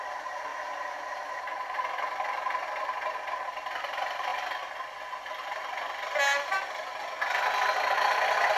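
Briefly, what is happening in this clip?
Sound-fitted 00-scale Bachmann Class 37 model diesel locomotive playing its engine sound through its small onboard speaker.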